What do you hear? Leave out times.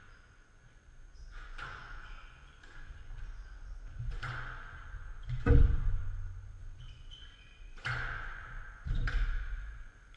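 Squash rally on a glass court.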